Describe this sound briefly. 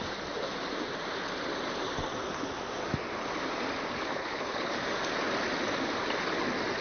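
Shallow mountain stream running over rocks: a steady rushing of water.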